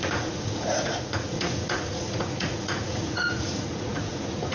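Steel slotted spoon stirring potatoes and gram flour in a non-stick frying pan, with irregular sharp taps and scrapes against the pan over a faint steady sizzle of the food roasting on a low flame.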